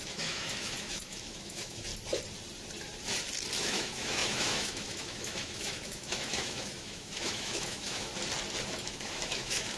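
Fish being scraped and cut against the steel blade of a boti: irregular scratchy strokes with small clicks.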